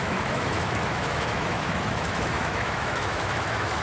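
Steady low rumble and hum of model trains running on a layout.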